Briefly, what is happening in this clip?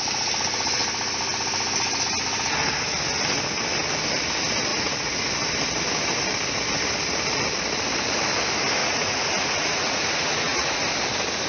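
Hammer mill running steadily while grinding chipped cinnamon bark, a loud continuous mechanical noise with rattling. Its tone shifts abruptly a few times.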